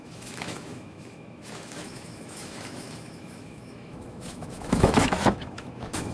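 Crinkling and rustling of a collapsible cat tunnel's fabric as a cat scrabbles and rolls inside it, with a louder scuffle about four and a half seconds in.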